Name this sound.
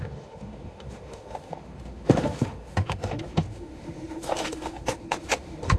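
truck door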